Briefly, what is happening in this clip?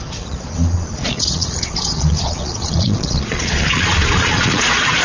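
Grey water pouring from the campervan's waste-tank drain valve and splashing onto a concrete drain pad.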